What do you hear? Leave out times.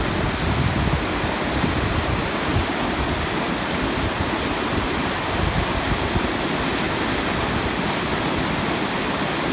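A muddy river in spate rushing hard over and around boulders: a steady, loud wash of turbulent water.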